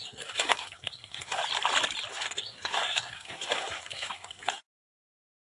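Shallow floodwater sloshing and splashing as hands and legs move through it, feeling for fish. The sound cuts off suddenly near the end.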